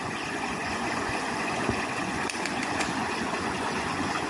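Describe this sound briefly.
Shallow river running over stones, a steady rushing of water.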